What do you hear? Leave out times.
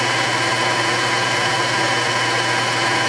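South Bend 9-inch toolroom lathe running under power, its lead screw turning: a steady electric motor and drive hum with a strong low tone, holding even throughout.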